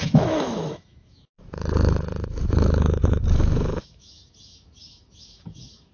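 A cat meows once with a falling pitch, then cat purring runs loud for about two seconds before stopping abruptly; afterwards only faint high chirps repeat a few times a second.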